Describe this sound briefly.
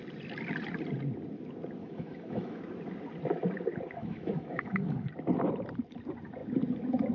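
Muffled underwater sloshing and gurgling of seawater heard through a submerged camera, coming in irregular swells.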